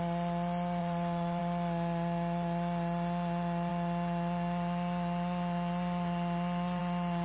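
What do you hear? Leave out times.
Large two-stroke chainsaw with a 36-inch bar at full throttle, cutting through a big log with a steady engine note under load.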